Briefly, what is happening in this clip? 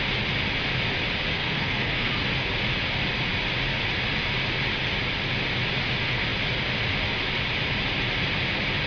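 Steady rushing of airflow and engine noise inside an Airbus A320 cockpit on short final approach, unchanging throughout.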